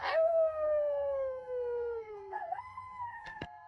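A long howl that rises sharply, then slides slowly down in pitch for about two seconds, followed by a short wavering call and two sharp clicks near the end.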